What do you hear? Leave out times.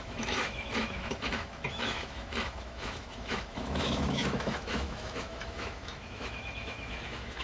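A person biting into and chewing crisp potato chips.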